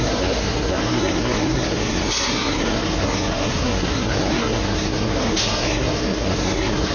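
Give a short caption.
Strippit FC1250M CNC turret punch press running with steady, loud machine noise and a low hum.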